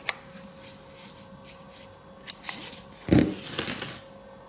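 Light clicks and rubbing from the Sauer 404 rifle's trigger unit as its trigger-weight selector is set and the action is handled. A sharp click comes near the start, and a louder bump comes about three and a half seconds in.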